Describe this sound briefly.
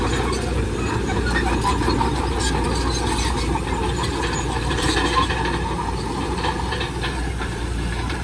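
Komatsu D31PX crawler bulldozer working: its diesel engine running steadily while the steel tracks clank and click.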